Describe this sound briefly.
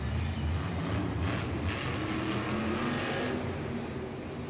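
Monster truck's supercharged V8 engine running and revving as the truck drives across a dirt arena, its low engine note rising and falling in pitch.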